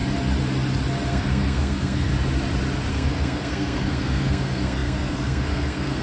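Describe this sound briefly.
Canal lock gate machinery running with a steady low mechanical hum as the two steel lock gates swing slowly shut.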